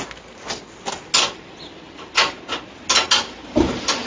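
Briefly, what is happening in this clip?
Steel tow bar and the bumper's metal frame knocking and clanking irregularly as they are handled and fitted together.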